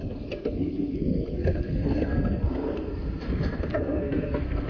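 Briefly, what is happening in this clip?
Electric mountain bike ridden down a rough trail: wind buffeting the microphone and tyres rumbling over the ground, with frequent rattles and knocks from the bike.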